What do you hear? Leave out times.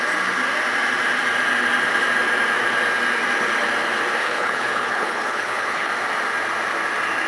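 HO scale model trains running on the layout.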